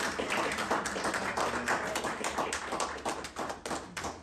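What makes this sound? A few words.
applause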